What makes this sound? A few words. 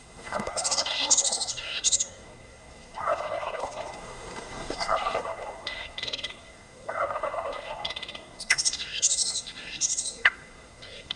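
wild turkey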